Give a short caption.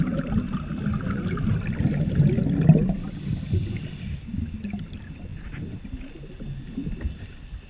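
Underwater sound of a scuba diver breathing through a regulator.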